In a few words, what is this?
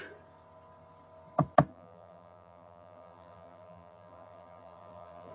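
mouse click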